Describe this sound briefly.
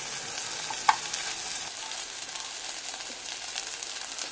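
Chopped vegetables and rice sizzling faintly as they are stir-fried in a nonstick saucepan, the utensil clicking against the pan in quick strokes.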